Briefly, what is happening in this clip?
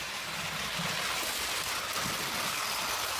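Prewar Lionel O gauge toy train running on tinplate track: a steady metallic rumble and rattle of wheels and motor that swells and fades several times as it passes close by.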